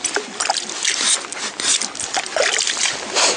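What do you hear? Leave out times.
Slush and ice chips being scooped out of a freshly drilled ice-fishing hole with a metal skimmer ladle: water slopping and trickling, with many quick clicks and scrapes of ice.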